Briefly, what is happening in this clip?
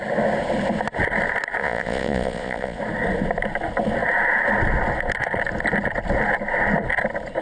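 Shore-break surf breaking and washing around a kayak's hull.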